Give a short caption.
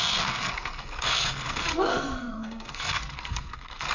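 Sharper Image Phantom Racer remote-control trike's small battery electric motor running in stop-start bursts as the toy drives and spins on a hard wooden floor, its rubber wheels scuffing and clattering on the boards.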